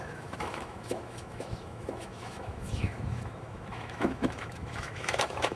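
Scattered footsteps and shuffling on outdoor paving as people move into place, over a faint low hum and faint background voices; a girl starts speaking at the very end.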